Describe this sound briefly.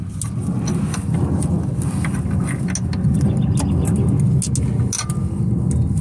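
Light metallic clicks and clinks from hand work at an engine torque mount, over a steady low rumble.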